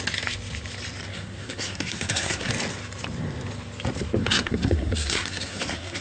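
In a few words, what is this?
fabric handling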